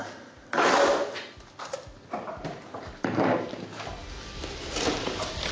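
Plastering trowel swiping wet clay plaster onto a ceiling-and-wall corner: several scraping strokes, each under a second, a second or two apart.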